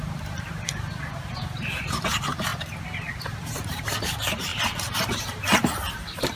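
Kitchen knife cutting raw pork offal on a round wooden chopping board: repeated knocks of the blade on the wood, mixed with rubbing and scraping as the meat is handled, with a couple of louder knocks about five and a half seconds in.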